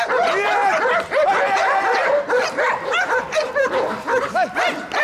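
Several dogs barking and yelping excitedly in quick, overlapping barks at different pitches, with no break.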